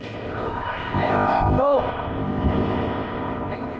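Voices echoing in a large gym hall, loudest in the first two seconds, with a low thud about one and a half seconds in, then a steady hall murmur.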